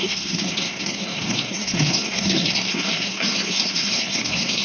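Water running steadily from a handheld salon shampoo-bowl sprayer, spraying through wet locs and splashing into the basin as shampoo is rinsed out.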